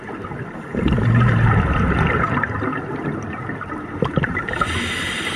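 Underwater sound from a diver's GoPro: the scuba regulator's exhaled bubbles gurgle loudly for about a second, starting about a second in, over a steady hiss with a few faint clicks later on.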